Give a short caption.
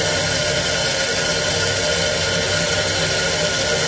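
Solenoid water feed valve on a Burnham steam boiler letting water into the boiler: a loud, steady rushing noise as the boiler refills after the low water cut-off has called for water on a low level.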